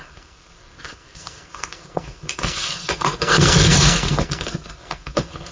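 A sliding paper trimmer's blade cutting through two stacked sheets of paper. The cut is a noisy stretch of about two seconds in the middle, with a few small clicks of the slider around it.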